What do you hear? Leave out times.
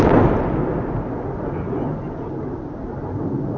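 Air-dropped bomb detonating far off.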